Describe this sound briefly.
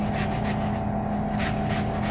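Chef's knife slicing a red onion on a wooden cutting board: runs of quick, crisp cuts in short bursts with pauses between, over a steady low hum.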